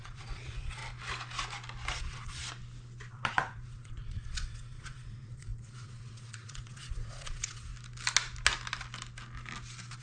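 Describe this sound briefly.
Candy packaging being opened by hand: plastic wrapper crinkling, rustling and tearing in irregular bursts. A steady low hum runs underneath.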